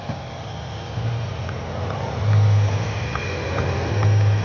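Lockheed Martin C-130J Hercules flying past, its four Rolls-Royce AE 2100 turboprops and six-bladed propellers giving a steady low drone that swells louder about halfway through.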